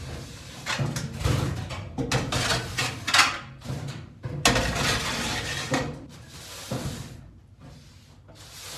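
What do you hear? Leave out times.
Shovel and push broom scraping wet manure off the metal floor of a livestock trailer, in irregular strokes with a few sharper knocks.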